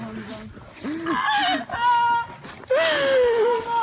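High-pitched, drawn-out voices calling and coaxing a dog. A steady high call comes about halfway, and a long falling call near the end.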